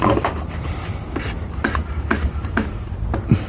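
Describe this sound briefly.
Clear plastic pre-filter housing of an Aquasana whole-house water filter being screwed back onto its head by hand.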